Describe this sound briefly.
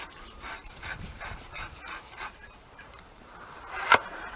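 Irregular rubbing and rustling close to the microphone.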